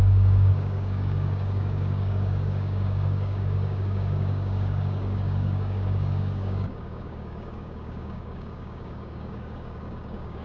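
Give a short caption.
Cessna 152's four-cylinder Lycoming engine and propeller running steadily as a low drone.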